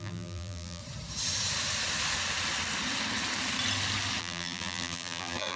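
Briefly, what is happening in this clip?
Sweet-and-sour sauce mixture poured into a hot wok of corn and carrot.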